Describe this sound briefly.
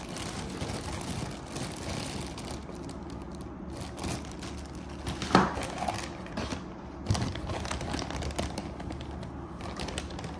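Cardboard box and plastic bags being handled and unpacked: irregular crinkling and rustling of plastic, with scattered taps and knocks as parts are set down.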